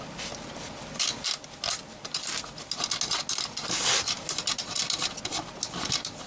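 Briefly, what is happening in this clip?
Hands handling the parts of a KSGER T12 soldering station on a wooden bench: irregular clicks, scrapes and light metallic rattles as the handle's screw-on cable connector is fitted to the front socket and a T12 tip is pushed into the handle.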